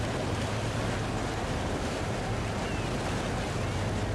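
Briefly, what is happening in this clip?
A boat's engine running with a steady low hum, with the rush of water and wind noise over it.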